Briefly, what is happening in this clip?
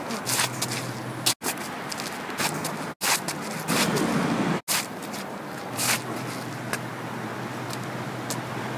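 Sneakers scuffing and stepping on asphalt during disc golf throwing run-ups, over a faint steady hum like distant traffic.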